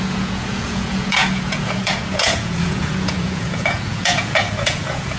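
Plastic bottles and containers being handled and set down on a wooden table: scattered sharp clicks and knocks, some with a short ring, about a dozen in all, over a steady low hum.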